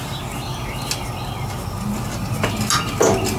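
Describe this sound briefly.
Pliers clicking and tapping against a metal stud on a Kohler CV15S engine as the stud is threaded back in.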